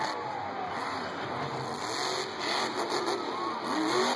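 Grave Digger monster truck's supercharged V8 revving and running as the truck drives, over a cheering stadium crowd.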